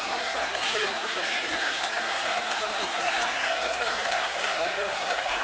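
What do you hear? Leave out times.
Boxing arena crowd: many voices talking and shouting over one another in a continuous din.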